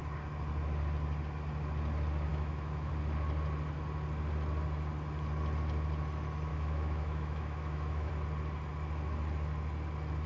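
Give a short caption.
Scania K114 IB coach's straight-six diesel heard from inside the passenger cabin at motorway speed: a steady, loud low drone with road and tyre noise.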